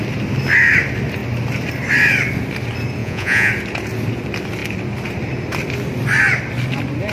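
A crow cawing: five short, harsh caws, about one every second and a half, with a longer pause before the last.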